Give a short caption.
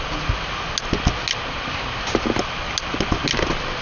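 Computer mouse clicking.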